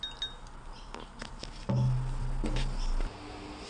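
A few light clinks of a metal spoon against a glass mug, one with a faint ring. About halfway through, a sudden low hum comes in, the loudest sound, and cuts off after about a second and a half.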